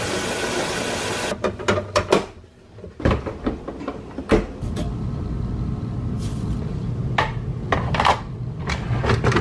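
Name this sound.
coffee maker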